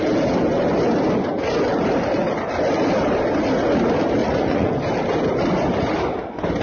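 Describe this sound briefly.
Firecrackers packed into a burning Dussehra Ravana effigy going off in a loud, continuous crackle of pops and bangs.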